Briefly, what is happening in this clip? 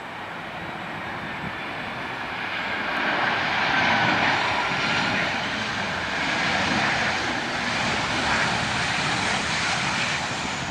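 Boeing 737-800 airliner's CFM56 jet engines running as it passes low on final approach.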